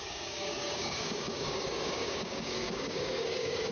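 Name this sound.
electric train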